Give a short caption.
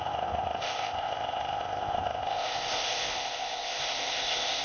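Cordless electric ratchet spinning in short bursts on the camshaft bearing cap bolts of a Toyota Corolla GLi engine.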